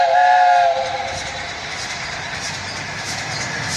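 Chime whistle of LNER A4 steam locomotive 60009, sounding a chord of several steady notes that wavers briefly and cuts off about a second in. The rumble of the approaching locomotive and its train then grows louder.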